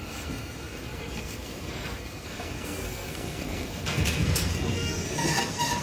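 Paris Métro MF77 train standing at the platform with a low steady rumble; about four seconds in, its doors and the platform screen doors slide open with a loud clatter of sharp clacks, followed by a few short high tones.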